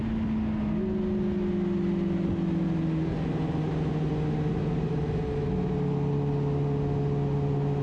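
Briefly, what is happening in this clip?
Motor vehicle engine running under way. Its note slides slowly downward.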